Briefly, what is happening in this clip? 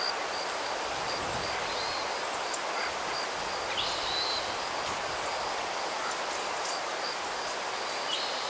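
Spring hillside ambience.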